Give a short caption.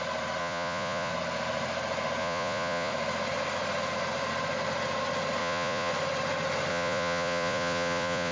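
Farm tractor engine running steadily during sowing.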